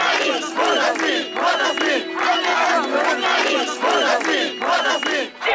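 A crowd of protesters chanting a slogan in unison, a demand for jobs ('Employment for all!'), in short, evenly repeated shouts about two a second. Right at the end a louder, rougher crowd noise takes over.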